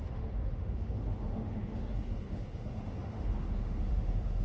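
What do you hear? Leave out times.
Car engine and road noise.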